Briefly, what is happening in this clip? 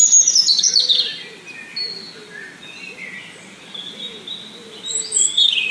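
Wild birds calling.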